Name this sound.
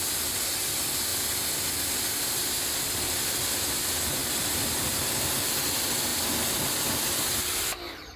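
pressure washer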